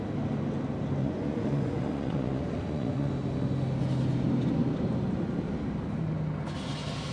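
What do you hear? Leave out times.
Steady low hum of an idling diesel truck engine.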